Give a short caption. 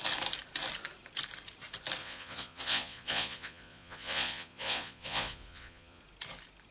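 Stiff bristle brush scrubbing over a die-cut cardstock doily to push the tiny waste pieces out of the cut-outs: a run of short scratchy strokes.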